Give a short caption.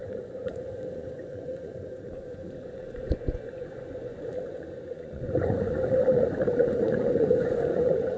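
Muffled underwater sound through a camera housing.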